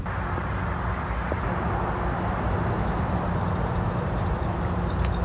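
Steady high-pitched insect drone that starts abruptly about half a second in, over an even background hiss, with one brief click near the end.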